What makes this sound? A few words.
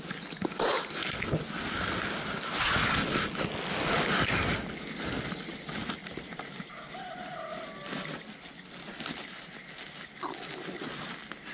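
handling noise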